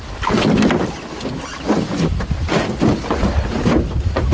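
Water splashing and irregular knocks as a landing net holding a king salmon is worked against the side of a small fishing boat. The strongest splash comes about half a second in, with sharper knocks near three and four seconds in.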